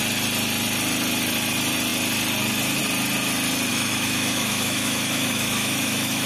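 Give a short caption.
Hydraulic power unit for a rescue cutter running with a steady, unchanging motor drone.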